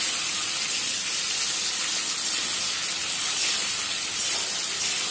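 Potato wedges, tomato and green chillies sizzling steadily as they fry in a kadai.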